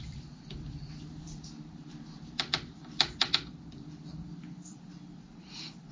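Light handling sounds from a watercolour half pan set and brush: a quick run of about five sharp clicks and taps around two and a half seconds in, then a few soft swishes as a wet paintbrush is worked in a half pan.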